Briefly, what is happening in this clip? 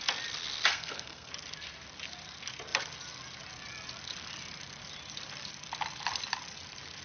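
A bicycle riding on pavement.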